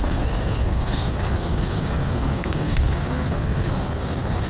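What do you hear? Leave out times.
Steady high-pitched drone of an insect chorus, with many short falling bird chirps over it and a few light clicks and knocks.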